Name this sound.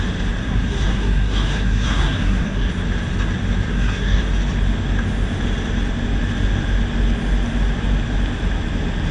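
truck engine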